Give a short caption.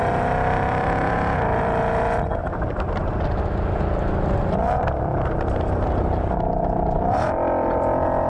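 Ford Shelby GT500's supercharged 5.2-litre V8 and exhaust under hard acceleration, its pitch rising repeatedly through the gears with short breaks at the upshifts.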